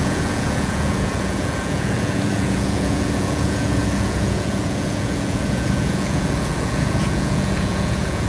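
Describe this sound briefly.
Outboard motor of a small boat running steadily on the flooded river, a low even engine hum.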